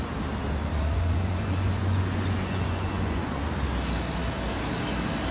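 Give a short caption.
Road traffic on a city street: a steady hum of passing cars with a low engine rumble that rises and falls as vehicles go by.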